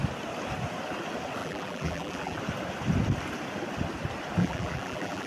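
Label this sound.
river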